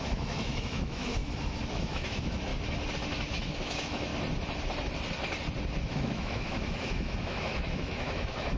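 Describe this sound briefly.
Moving train heard from on board: steady wheel-on-rail running noise.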